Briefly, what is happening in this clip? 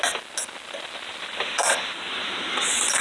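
Small metallic clicks and taps as an E-clip is worked off the clutch drum shaft of a Stihl chainsaw, scattered and irregular.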